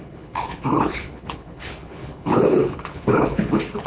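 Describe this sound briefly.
West Highland white terrier growling in several short bursts while playing with and shaking a rope toy.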